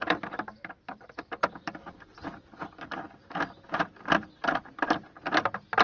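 A screwdriver turning out the lower tail-light screw on a Volkswagen Touareg, with quick, irregular clicking and ticking as it is worked.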